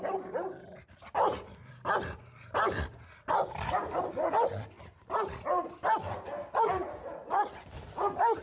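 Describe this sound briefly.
Rottweilers threat-barking at each other.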